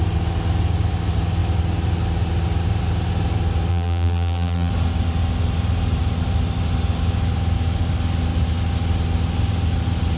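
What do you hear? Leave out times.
Single-engine Cessna's piston engine and propeller droning steadily in cruise, heard inside the cockpit, with a constant hiss of rushing air.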